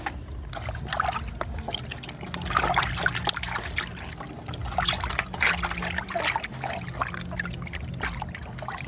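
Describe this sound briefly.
Water splashing and sloshing in a steel basin as hands scrub and rinse frogs, with irregular splashes throughout.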